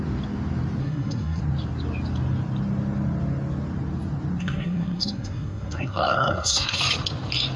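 Steady low drone of a car's engine and road noise heard inside the cabin while driving. Brief muffled voices come in about five and a half seconds in.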